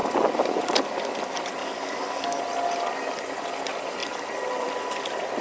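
Rustling and scraping of hands and a handheld camera moving around in a car's engine bay, with a few light clicks; the scraping is loudest right at the start and again near the end.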